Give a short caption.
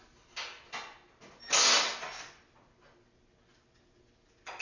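Hand-tool and metal-parts handling on a mini bike: a run of short knocks and scrapes.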